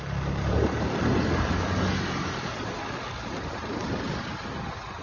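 Chinese 150cc motor scooter being ridden along, its engine and road noise under a heavy low wind rumble on the microphone, loudest in the first two seconds or so and then easing a little.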